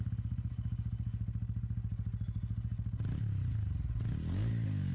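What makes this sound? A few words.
motorcycle engine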